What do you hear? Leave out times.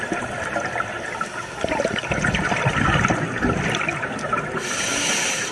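Scuba breathing heard underwater.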